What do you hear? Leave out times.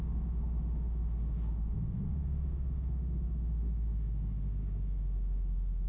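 Porsche 718 GTS engine running at low revs, heard inside the cabin over steady tyre and road noise.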